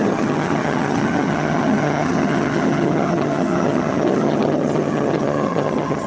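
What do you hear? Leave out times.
Tram running along its track: a steady, loud rumble and rattle of wheels on rails.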